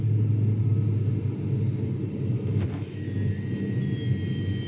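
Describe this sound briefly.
Aircraft engines droning, heard inside the passenger cabin.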